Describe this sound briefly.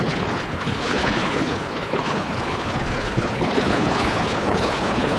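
River rapids rushing and splashing around a canoe running them, with a few louder splashes and wind noise on the microphone.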